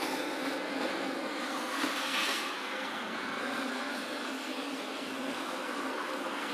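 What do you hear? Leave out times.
Rotary carpet-scrubbing machine running steadily, its spinning brush scrubbing a foamy, wet shag carpet with a continuous motor-and-brush noise.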